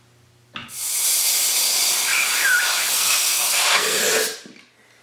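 Compressed air hissing hard and steadily for about three and a half seconds, starting about half a second in, from a blow-gun nozzle pushed between a plastic mixing cup and a cured resin casting to blow the casting free. Two short knocks follow near the end.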